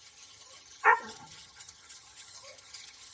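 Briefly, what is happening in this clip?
Dog barking during play.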